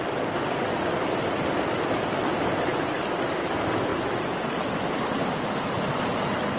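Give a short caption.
River water flowing: a steady, even rush of moving water with no breaks or distinct splashes.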